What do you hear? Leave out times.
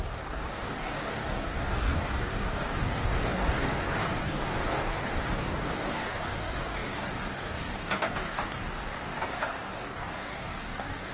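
Diesel engines of Japanese medium-duty trucks: one truck pulls away and drives off along a road.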